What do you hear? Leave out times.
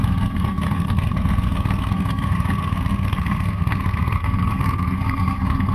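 Twin-turbo LS V8 drag car revving in repeated rising and falling sweeps while it sits at the line.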